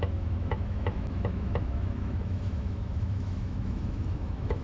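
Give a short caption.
Heavy meat cleaver chopping cooked pork and duck on a round wooden chopping block.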